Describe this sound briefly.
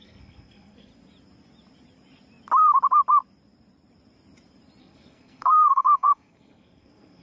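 Zebra dove (perkutut) cooing.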